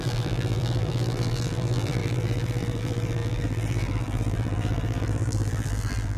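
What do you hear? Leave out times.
Diesel locomotive engine running with a loud, steady low drone, heard from inside the cab of a distributed power unit (DPU) on a moving freight train.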